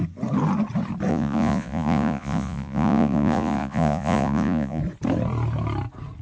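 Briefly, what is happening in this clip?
Big cats roaring: two long, loud roars.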